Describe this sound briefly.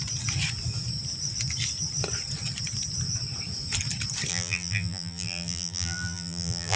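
Crickets or other insects keeping up a steady high-pitched drone, with a few faint scattered clicks and rustles.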